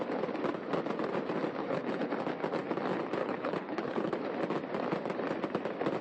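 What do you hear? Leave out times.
Fireworks going off in a dense, unbroken barrage of crackling pops and bangs.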